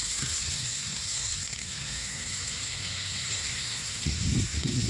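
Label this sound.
wind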